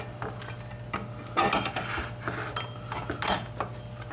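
Steel transmission gears and drive chain clinking and knocking against each other and the aluminium case as the gear assembly is lowered in and seated. There are scattered light clicks, with sharper knocks about one and a half seconds in and again about three and a half seconds in.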